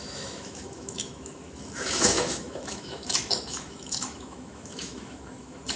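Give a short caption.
Wet eating sounds from hand-eating rice with sambar.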